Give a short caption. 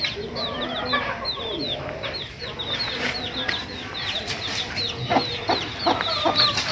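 A brood of young chicks peeping constantly in quick, high cheeps.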